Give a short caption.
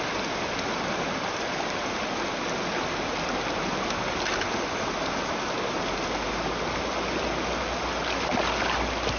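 Mountain stream rushing steadily.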